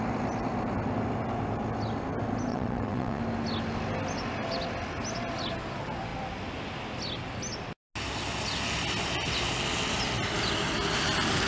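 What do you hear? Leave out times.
Diesel buses pulling away and driving past on a wet road: a steady engine drone with tyre hiss.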